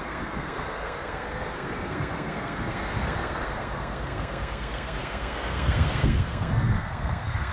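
Storm wind and heavy rain making a steady hiss, with gusts rumbling on the microphone, strongest about five and a half to six and a half seconds in.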